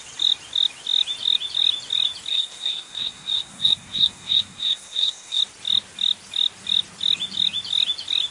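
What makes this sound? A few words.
cricket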